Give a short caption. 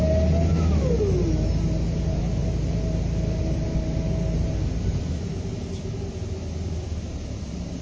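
Volvo B7R coach's six-cylinder diesel and drivetrain heard from inside, pulling away and accelerating.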